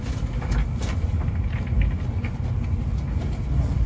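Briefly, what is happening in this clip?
Cabin noise of a double-decker coach on the move: a steady low engine and road rumble, with scattered light knocks and rattles from the cabin.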